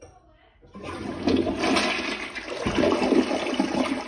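Glacier Bay toilet flushing: after a quiet second, a loud rush of water starts about a second in and carries on as the bowl swirls and drains, a decent flush.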